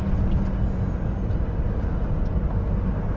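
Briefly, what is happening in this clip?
Volvo FH 460 truck's 13-litre six-cylinder diesel running steadily under way, with a constant low engine drone over road and tyre noise.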